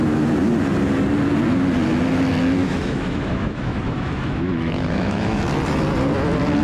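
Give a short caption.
A field of motocross bikes at a race start, led by the rider's own KTM 250 SX-F four-stroke single heard from onboard: engines held at steady revs.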